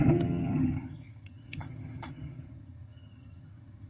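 A man's drawn-out, hummed 'umm' in the first second, then a few faint taps of a fingertip on an iPad touchscreen.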